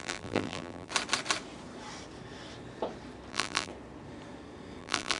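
Camera shutters clicking in four quick bursts of two to five shots each, as for a posed group photo. A dull knock sounds once about half a second in.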